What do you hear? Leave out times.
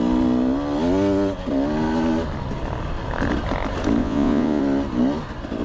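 KTM dirt bike engine revving up and down over and over under the rider's throttle.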